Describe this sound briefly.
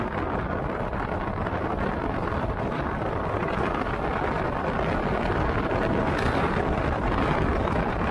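Steady wind and riding noise from a motorcycle moving at speed, picked up by a DJI Osmo Action camera's built-in microphone during a test of its wind noise reduction.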